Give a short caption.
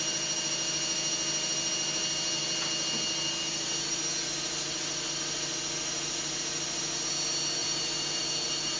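A steady droning hum with a thin high whine over it, from an unseen appliance or motor.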